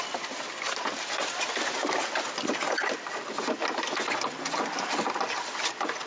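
Irregular clicks, taps and light scrapes from a 4x4 moving slowly along a rough, overgrown trail.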